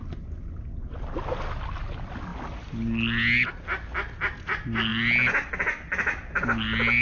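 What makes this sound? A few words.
duck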